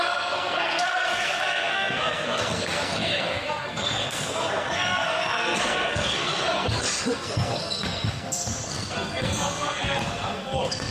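A basketball bouncing on a hardwood gym floor, a few scattered bounces, with players' voices calling out, all echoing in a large hall.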